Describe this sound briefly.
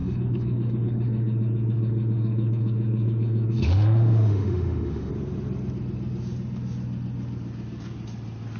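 1999 Chevrolet C1500 Silverado pickup running through a Gibson aftermarket exhaust with dual tips.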